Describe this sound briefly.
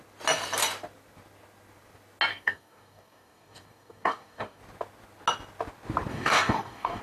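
Chinese cleaver knocking and scraping on a wooden chopping board, with scattered single cuts.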